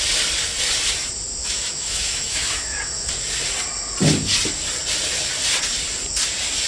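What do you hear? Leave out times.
Insects drone steadily at a high pitch, over irregular scraping and tapping of a hand tool on brick and cement.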